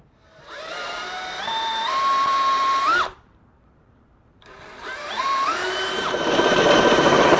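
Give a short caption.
Cordless drill with a step bit cutting a hole through the truck's rear bumper, in two runs.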